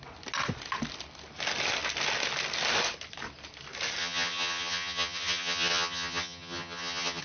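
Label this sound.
packaging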